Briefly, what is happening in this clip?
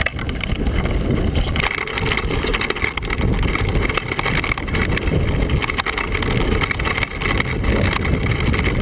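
Downhill mountain bike riding fast over a rocky dirt trail: a continuous rough rumble of the tyres on loose stones, with the frame, chain and fork rattling over the bumps.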